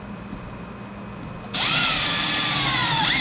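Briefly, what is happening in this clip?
Milwaukee cordless drill running with its bit in a plywood panel.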